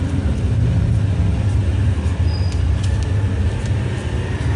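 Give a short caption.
Steady low background rumble, with faint soft taps and presses of hands shaping and flattening a ball of stuffed dough on a floured marble counter.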